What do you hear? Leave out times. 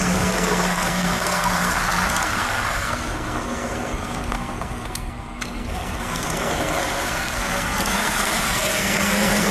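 Märklin Z-scale 4-6-0 steam locomotive running on its test track, its tiny electric motor and wheels whirring over the rails. The sound swells and fades as the train circles the layout, with a low hum that comes and goes.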